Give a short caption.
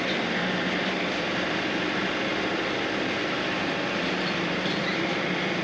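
Wood-Mizer LT70 band sawmill's engine running steadily as the log is set up on the mill, with a steady hum and a few steady tones.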